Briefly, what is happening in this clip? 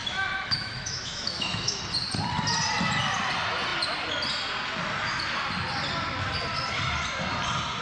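Basketball game in a large indoor gym: a ball bouncing on the hardwood court, with players' and spectators' voices echoing through the hall.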